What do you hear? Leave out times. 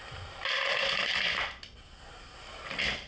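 Chopped dark chocolate scraped off a wooden cutting board into a clear bowl.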